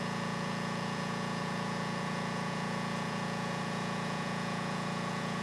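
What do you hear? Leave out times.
ROK 10925 oil-less 'ultra quiet' air compressor (0.65 HP, 1400 RPM motor) running steadily, a continuous even hum that does not change in pitch. It has kicked on at its 85 PSI cut-in and is refilling its small tank.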